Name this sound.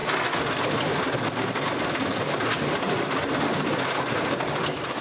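pneumatic drill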